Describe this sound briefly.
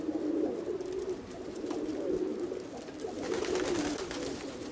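A flock of domestic pigeons cooing continuously at close range. Several spells of clicking and rustling come through over the cooing.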